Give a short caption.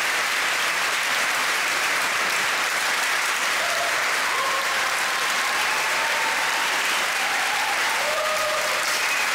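Audience applause that breaks out all at once and stays full and steady, with a few short calls from the crowd in the later part.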